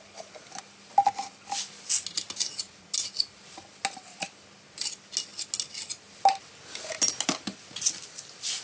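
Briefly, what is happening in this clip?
Steel parts of a Boxford lathe headstock clinking, tapping and knocking as they are handled and fitted onto the spindle by hand: scattered irregular clicks, with a few louder knocks.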